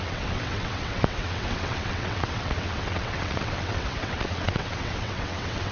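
Steady hiss and low hum of a 1930s film soundtrack, with a few faint clicks about half a second in, two seconds in and near the end.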